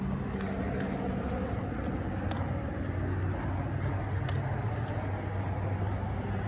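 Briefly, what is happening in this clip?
Outdoor background of distant road traffic.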